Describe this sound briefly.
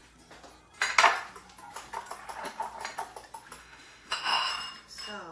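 A fork clinks against a small glass bowl as an egg is beaten, in runs of quick light taps.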